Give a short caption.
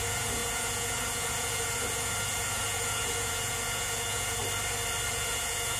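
Four electric linear actuators whirring steadily as they lower a golf cart's roof.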